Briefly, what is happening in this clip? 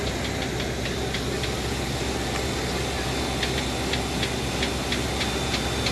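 Heavy diesel engines of crane trucks running steadily at close range.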